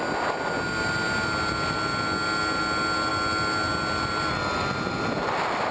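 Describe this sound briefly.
Electric motor and propeller of a Skywalker 1900 FPV plane heard through the onboard GoPro: a steady whine over heavy rushing wind and propeller noise.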